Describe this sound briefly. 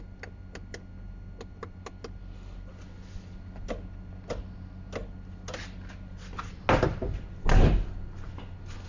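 A run of short, sharp clicks as vehicle switches are worked while testing the spotlight wiring.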